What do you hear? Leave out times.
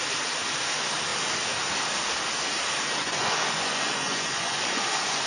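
Steady rushing hiss of air that switches on suddenly and runs without a break: the blower inflating an IcePro roof-edge sleeve so that it swells and breaks off the ice and snow.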